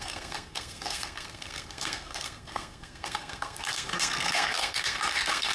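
Small cardboard box being handled and its flaps opened, then louder crinkling of tissue paper from about three and a half seconds in as the tissue-wrapped figure is pulled out.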